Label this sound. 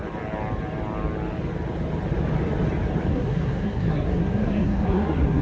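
ship engine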